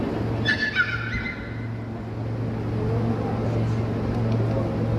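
Large indoor hall ambience: a steady low hum with faint distant talk, broken about a second in by two or three short, sharp, high-pitched squeaks.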